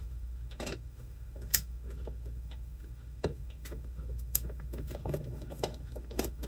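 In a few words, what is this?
wrench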